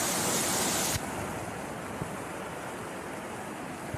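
Floodwater rushing across a street: a steady, loud watery rush. A little over a second in it becomes quieter and duller.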